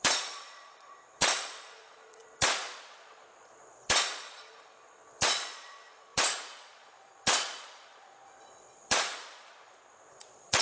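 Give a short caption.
Bersa Firestorm .22 LR semi-automatic pistol firing Remington Thunderbolt rounds.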